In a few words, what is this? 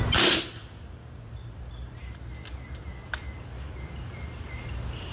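air rifle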